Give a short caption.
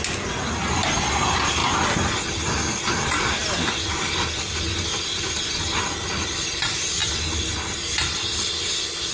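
Gas torch flame hissing steadily with frequent sharp crackles as it heats a bent car frame rail to soften it for pulling straight.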